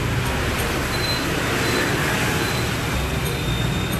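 Steady low rumble and hiss of background noise, with a few faint clicks and a slightly louder knock near the end.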